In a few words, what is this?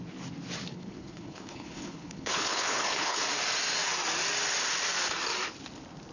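electric chainsaw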